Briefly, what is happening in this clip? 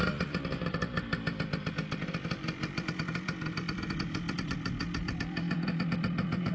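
Older yellow dirt bike's engine running at idle, steady with fast firing pulses, blipped up in pitch briefly a few times.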